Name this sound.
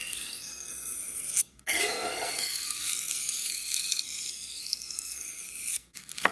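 knife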